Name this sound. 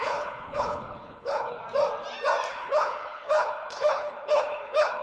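dog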